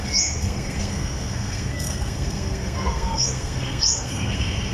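Three short, rising bird chirps, one about half a second in and two close together near the end, over a steady low background rumble.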